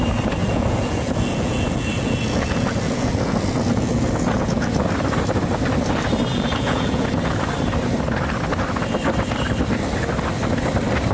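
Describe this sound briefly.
Bajaj CT100 motorcycle's single-cylinder four-stroke engine running steadily while riding, heard from the rider's position with wind rushing over the microphone.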